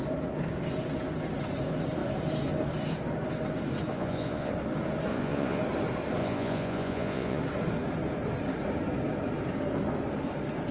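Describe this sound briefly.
Rhaetian Railway Ge 6/6 II electric locomotive running with a freight train, heard from the cab: a steady rumble of motors and wheels on the rails, with a steady hum and scattered clicks over the rail joints.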